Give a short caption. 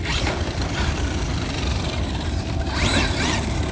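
Brushless electric motor of a 1/10 Traxxas Slash 2WD RC monster truck whining up and down with the throttle as it drives, several rising and falling whines, over the scrape of its tyres on loose crushed-shell ground.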